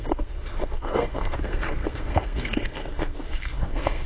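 Close-miked chewing and biting of a mouthful of stewed green beans: a dense run of small clicks and smacks over a steady low rumble.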